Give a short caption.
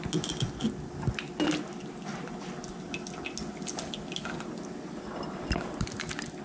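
Hamburger soup stirred in a slow cooker's stoneware crock and ladled into a bowl: scattered knocks of a wooden spoon and a plastic ladle against the crock, with wet sloshing and dripping of the soup.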